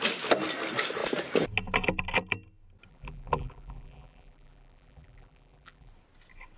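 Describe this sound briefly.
Close handling noise from the player's own movement.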